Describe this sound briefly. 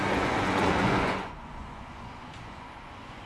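A motor vehicle on the street, its engine hum and noise growing louder.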